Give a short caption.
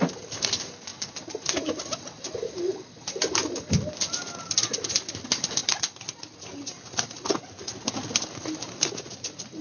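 Domestic breeder pigeons cooing over and over in a loft, with many short, sharp clicks scattered among the calls.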